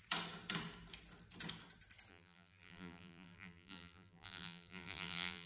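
Ratchet wrench clicking in quick runs as it turns the bolt of a home-made threaded rivet nut tool. The clicks are sparse at first and come in denser, louder runs in the second half.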